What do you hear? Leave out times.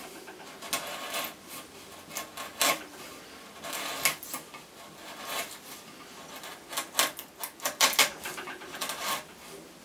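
Bench chisel pared by hand through wood, cleaning out a recess.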